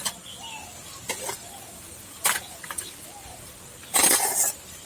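Small stainless steel cups clinking against one another and against the rim of a steel steamer pot as they are set in place for steaming idli. A few separate knocks come first, then a louder cluster of clinks about four seconds in.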